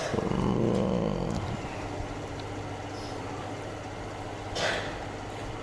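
A passing motor vehicle's engine, loudest about half a second in and falling in pitch as it fades into a steady low hum.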